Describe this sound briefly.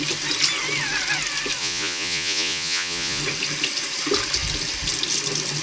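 Tap water running steadily into a sink and splashing as hands rinse a kitten's bottom under the stream.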